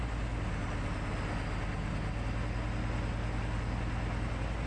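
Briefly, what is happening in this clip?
The 6.5-litre turbo diesel V8 of a 1999 GMC 3500 pickup running as the truck drives, heard from beneath the chassis along with road noise.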